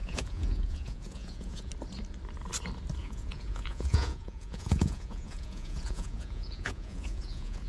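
A mother cat licking and grooming her kittens in a cardboard box: irregular soft clicks and scuffs of tongue and paws against the cardboard, with two louder knocks about four and five seconds in.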